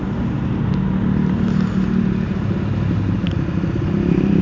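Honda Vario 125 scooter's single-cylinder engine idling steadily at a standstill. A second motorbike's engine comes in near the end.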